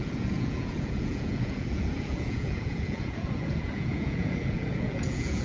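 Maroon passenger coaches of a steam-hauled train rolling past on the adjacent track: a steady rumble of wheels on rails with a faint thin whine above it.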